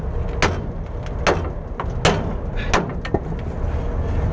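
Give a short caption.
Sledgehammer striking the handle of a pipe wrench clamped on a truck differential's pinion nut.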